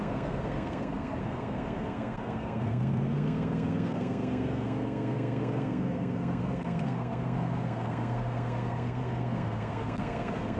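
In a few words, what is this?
car engine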